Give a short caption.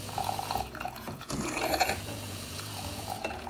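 De'Longhi Dinamica ECAM350.55 bean-to-cup coffee machine running its milk-circuit Clean cycle: the pump hums, with a couple of short breaks, while hot water and steam spurt and gurgle out of the milk spout into a mug, flushing out leftover milk froth.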